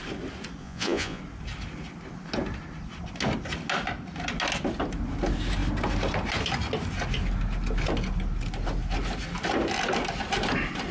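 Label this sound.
cordless drill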